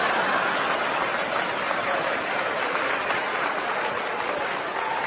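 Live audience applauding after a joke, a steady wash of clapping that eases slightly toward the end.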